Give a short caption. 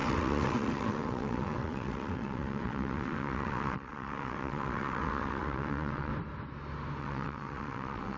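Road traffic: a steady hum of vehicles with several passing one after another, their noise swelling and fading, and an engine note that rises and falls in pitch.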